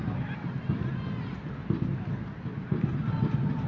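Stadium ambience during live soccer play: a low murmur of crowd and distant voices, with a sharp knock about three seconds in.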